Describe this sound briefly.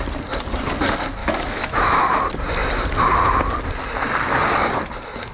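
Mountain bike ridden fast down a dirt forest trail: wind rushing over the helmet camera's microphone, tyres rumbling on the dirt and the bike rattling over roots and bumps.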